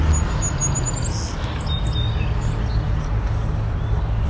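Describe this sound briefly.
Outdoor background: a steady low rumble.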